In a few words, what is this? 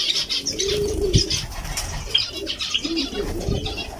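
birds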